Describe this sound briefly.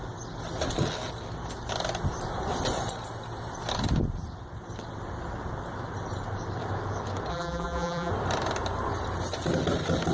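A Harley-Davidson with a re-jetted S&S carburettor being kick-started by hand.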